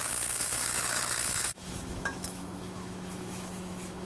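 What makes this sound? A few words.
arc welder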